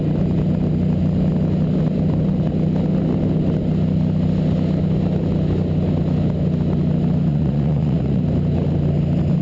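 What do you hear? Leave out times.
Racing motorcycle engine running hard at high, nearly steady revs, loud and unbroken.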